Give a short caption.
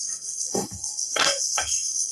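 Colouring on paper: a few sharp taps.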